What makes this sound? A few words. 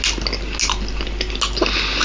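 chewing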